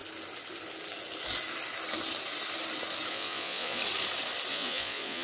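Frying masala sizzling in a clay pot. About one and a half seconds in, the sizzle turns to a louder, brighter hiss as raw pieces of goat liver and fat go into the hot oil.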